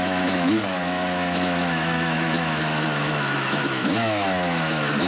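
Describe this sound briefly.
1994 Honda CR250 two-stroke engine revving and pulling through the gears: repeated rising runs in pitch, each dropping off at a shift.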